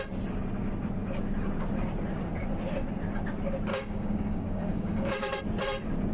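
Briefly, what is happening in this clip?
Steady engine hum and road noise inside the cab of a moving intercity bus.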